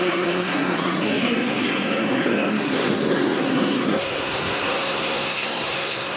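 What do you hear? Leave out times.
Tractor- and truck-pulling engines running hard under load in a quick montage.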